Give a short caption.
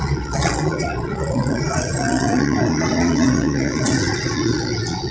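Teddy high-flyer pigeons cooing in long low drawn-out notes.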